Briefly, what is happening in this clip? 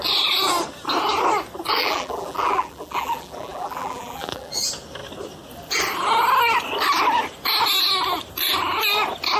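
Pinschers growling in short, repeated bursts, the pitch wavering; this is aggressive, hostile growling.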